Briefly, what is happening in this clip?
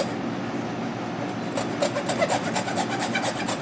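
A blade sawing through lamb rib bones along the spine, one bone at a time.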